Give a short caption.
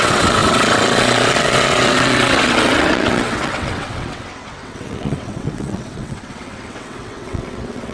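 Honda XL250's single-cylinder four-stroke engine running and revving on its first run after a timing-chain replacement.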